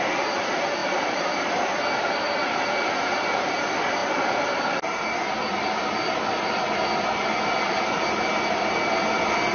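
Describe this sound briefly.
Handheld hair dryer running steadily on high, blowing out a Bernese mountain dog's thick coat, with a constant high whine over the rush of air.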